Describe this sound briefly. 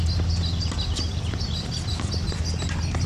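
Tennis ball struck by a racket and bouncing on a hard court during a rally.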